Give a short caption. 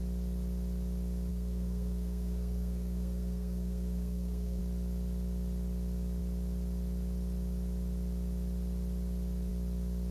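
A steady electrical hum and buzz on the audio feed: several low tones held at an unchanging pitch and level throughout.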